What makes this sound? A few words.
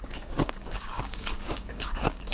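ice eating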